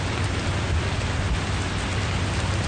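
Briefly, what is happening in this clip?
Steady heavy rain falling on grass and foliage: a dense even hiss scattered with sharper drop taps, over a low rumble.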